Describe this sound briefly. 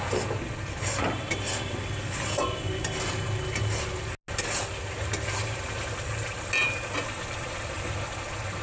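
Masala sizzling in oil in a metal wok (kadai), with a spatula scraping and tapping against the pan.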